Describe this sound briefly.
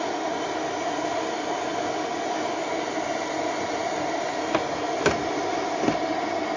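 Water boiling hard in the pot of a portable sauna steam generator, a steady rushing noise.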